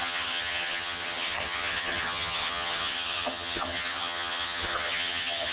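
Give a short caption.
Meat, tomatoes and peppers sizzling in a cast-iron Dutch oven, with a wooden spoon stirring and knocking against the pot.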